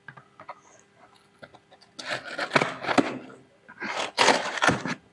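A large cardboard shipping box being opened by hand: its flaps rubbing and scraping, in two spells of rustling, about one and a half seconds in and again about three and a half seconds in.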